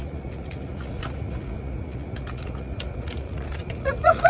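Steady low hum of a shop interior with scattered faint clicks and taps, like small items handled on a counter. Brief vocal sounds come near the end.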